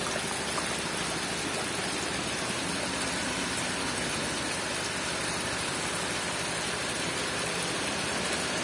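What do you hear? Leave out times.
Water in a tarpaulin koi pond splashing and trickling steadily, its surface churned by a crowd of koi.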